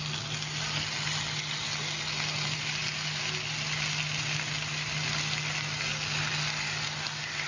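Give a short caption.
Onion and garlic sizzling as they fry in oil in a pan, over a steady low hum.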